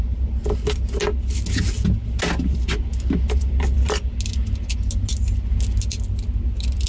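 Scattered sharp clicks and cracks of cooked brown crab shell being broken apart and handled by hand, over a steady low hum.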